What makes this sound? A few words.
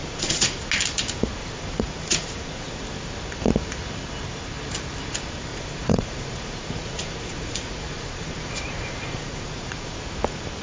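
blackbird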